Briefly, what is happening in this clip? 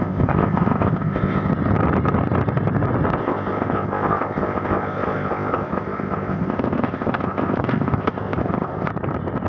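Wind rushing over the microphone on a moving motorcycle, over the bike's engine running steadily, with a steady high whine throughout.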